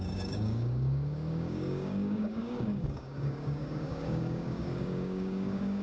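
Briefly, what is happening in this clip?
Turbocharged 1.8-litre 20-valve four-cylinder in a VW Lupo accelerating hard from a standstill, heard from inside the cabin.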